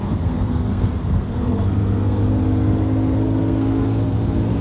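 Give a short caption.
V10-swapped BMW 1 Series coupe engine under hard acceleration at high Autobahn speed, heard from inside the cabin. The engine note climbs through the revs and falls back several times, over steady road and wind noise.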